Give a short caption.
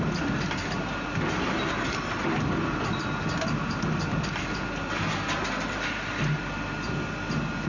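Automatic PET bottle blow-moulding machine and leak-tester line running: a steady machine din with a thin steady whine, broken by frequent clicks and clacks of its moving parts.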